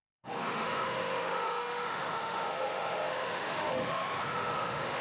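Electric router with a flush-trim bit running steadily, cutting along the edge of a plywood countertop. It starts sharply about half a second in, out of silence.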